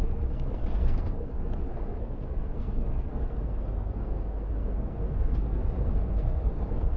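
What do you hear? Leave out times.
Heavy truck driving at a steady pace, heard from inside the cab: an even low rumble of engine and road noise with a faint steady hum and a few light ticks.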